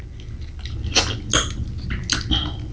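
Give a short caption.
Close-up eating sounds of snow crab legs: chewing and wet mouth smacks with scattered small clicks.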